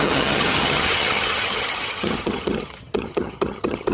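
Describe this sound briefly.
Riakeo Night Stalker 199-shot compound firework cake firing.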